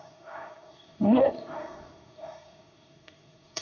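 A woman's single questioning "hum?", rising in pitch, about a second in, in an otherwise quiet small room with a few faint murmurs. There is one short sharp click near the end.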